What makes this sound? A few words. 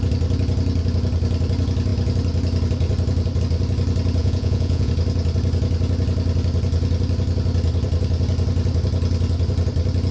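motorcycle engine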